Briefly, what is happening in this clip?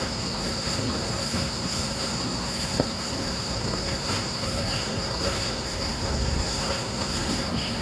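Insects chirring in a steady high-pitched drone.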